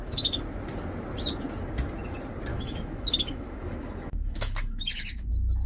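Red factor canaries chirping: several short high chirps about a second apart over a soft rustle. After a cut, a single chirp is followed near the end by a quick run of four high, even notes.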